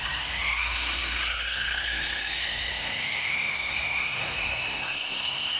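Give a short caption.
Electric GAUI 550 RC helicopter spooling up.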